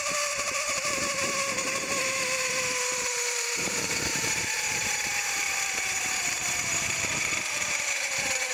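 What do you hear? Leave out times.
Zipline trolley pulleys whining along the steel cable over a steady hiss.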